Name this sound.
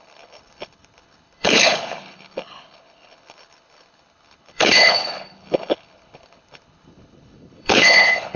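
rifle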